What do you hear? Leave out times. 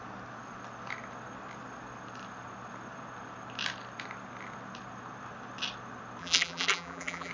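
Micro-scale RC rock crawler with a brushless motor crawling slowly over rocks: a faint steady drivetrain hum, with scattered sharp clicks and knocks of tyres and chassis on the rocks.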